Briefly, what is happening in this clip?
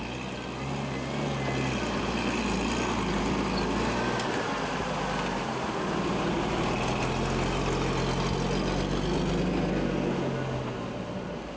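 Toyota Chinook 4x4 camper's engine running at low revs as the truck crawls past over sand and rock, the pitch wavering with the throttle. It grows louder as the truck draws near and passes.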